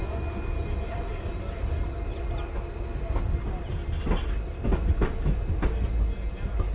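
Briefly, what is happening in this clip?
Passenger train running at speed, heard from an open coach door: wheels rumbling on the track with wind buffeting the microphone and a thin, steady high whine.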